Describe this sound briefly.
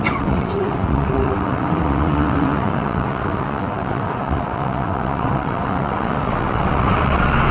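Hong Kong double-decker electric tram running along street track, heard from on board, with a steady rumble and rattle and road traffic alongside.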